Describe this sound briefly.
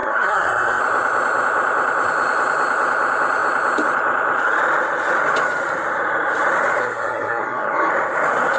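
FAW dump truck running steadily while stuck with its wheels sunk in mud: a dense, even engine drone.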